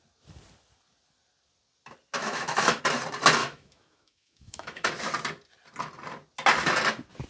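Hands rummaging through a box or drawer of small parts, looking for the power sockets. Several bursts of rattling and clattering, the loudest about two and a half to three and a half seconds in.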